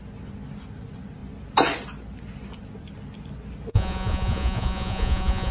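A cat giving one sudden, short, explosive sneeze-like burst about one and a half seconds in. About three and a half seconds in, a steady low rumble starts abruptly.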